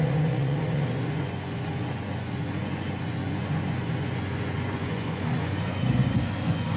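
Candy Grand'O Vita washing machine spinning a duvet in its 400 rpm final spin, the low speed preset by the duvet cycle. The drum and motor give a steady hum, with a few brief louder bumps about six seconds in.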